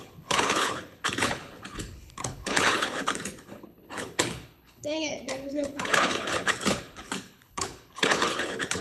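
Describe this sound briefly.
Fingerboard's wheels rolling and its deck clacking and scraping on a wooden fingerboard ramp, in stop-start runs of rattling clicks. A child's voice is heard briefly now and then.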